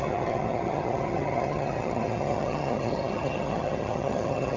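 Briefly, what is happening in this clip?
Dubai Metro train running steadily at speed, heard from inside the front car: an even rumble of wheels on the rails with a few steady tones over it.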